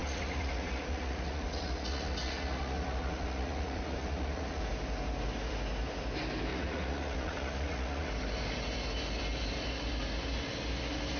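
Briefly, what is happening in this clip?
Steady construction-site machinery hum over a low rumble.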